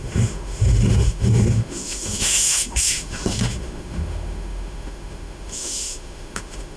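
A dotting tool scraping along a ruler as fold lines are scored into paper, between sounds of the sheet and ruler being slid and handled on the table. A sharp click comes about three and a half seconds in.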